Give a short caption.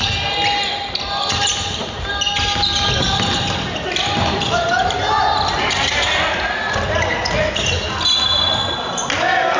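Basketball game in a gymnasium: a ball bouncing on the wooden court, with players and bench shouting and calling out over the play.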